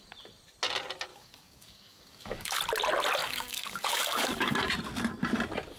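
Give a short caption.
Scattered light knocks and clicks over a faint steady high insect drone.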